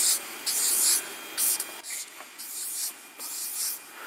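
Marker pen drawing on flip-chart paper: a faint series of short, hissing strokes as a row of circles and a cross is drawn.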